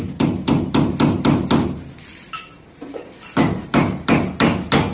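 Hammer tapping nails into a wooden strip overhead: quick, even blows at about four a second, in two runs with a pause of about a second and a half between them.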